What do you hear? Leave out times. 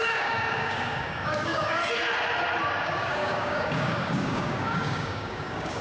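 Futsal match play on a hardwood sports-hall floor: the ball being kicked and bouncing, with players calling out to each other, all echoing in the large hall.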